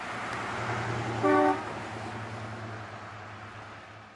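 1960 Chrysler 300F convertible with its 413 cross-ram V8 driving past, the engine and road noise swelling and then fading away, with one short toot of its horn about one and a half seconds in.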